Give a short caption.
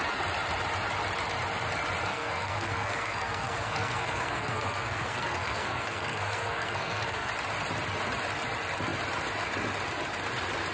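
HO-scale model train, two Vectron electric locomotive models hauling a container train, running on a layout.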